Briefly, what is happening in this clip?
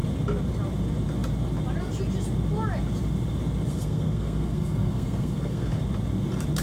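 Countertop blender motor running steadily.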